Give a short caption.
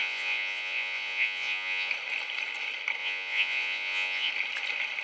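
Audience applauding.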